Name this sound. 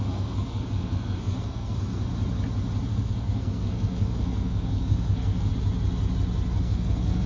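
truck engine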